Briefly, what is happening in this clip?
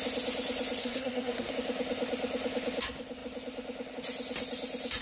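Gas cutting torch hissing against a steel motorcycle muffler shell.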